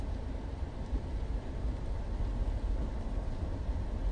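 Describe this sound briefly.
Steady low rumble inside a Mercury Grand Marquis's cabin as it drives on a wet road: tyre and engine noise, with a few faint ticks here and there.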